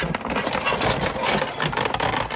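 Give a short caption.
Thin clear plastic blister tray crackling and snapping with many quick, irregular clicks as an action figure is worked free of it.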